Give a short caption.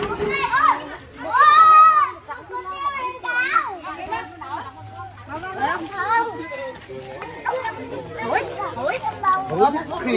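Several young children chattering and calling out together.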